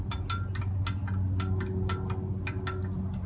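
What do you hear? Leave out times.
A spoon stirring yeast into warm water in a glass measuring cup, clinking against the glass in quick, irregular ticks, over a steady low hum.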